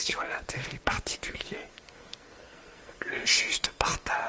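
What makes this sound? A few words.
whispering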